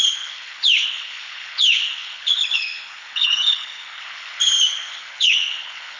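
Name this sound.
osprey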